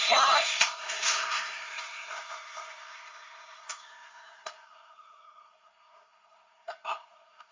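SawStop table saw cutting out suddenly, its running hum stopping at once, with a click about half a second in. A whine then falls steadily in pitch and fades over several seconds as the saw winds down, its safety brake having tripped. A few faint knocks come near the end.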